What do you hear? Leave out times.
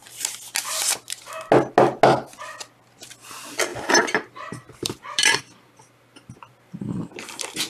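A few sharp clicks and taps from a trading card being handled into a clear plastic holder.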